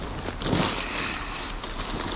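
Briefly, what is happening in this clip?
Plastic trash bags rustling and crinkling as hands rummage through them, with a few louder crackles.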